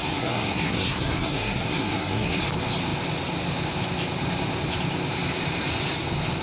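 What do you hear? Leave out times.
Scania L94UB Wright Solar single-decker bus under way, heard from inside the passenger cabin: steady engine and road noise with a whirring running through it.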